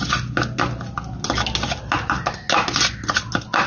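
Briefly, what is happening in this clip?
Metal spoon scraping and clicking against a plastic cup as it stirs a thick paste of hand-feeding food mixed with a little water.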